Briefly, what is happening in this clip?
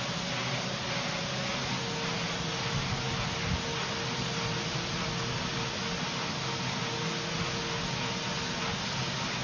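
Steady hiss of venting gas around the space shuttle's main engines on the launch pad, with a faint steady tone underneath that drops out a few times.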